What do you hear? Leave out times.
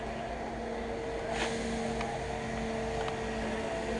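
Fire truck engine running steadily at the fire scene, a constant droning hum.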